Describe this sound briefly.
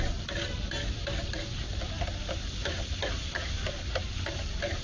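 A metal spatula scrapes and clacks again and again on a large flat metal tawa as liver pieces are stirred and fried, with a steady sizzle of the liver frying in oil underneath.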